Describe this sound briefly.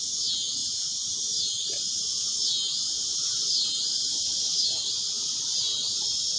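Chorus of insects.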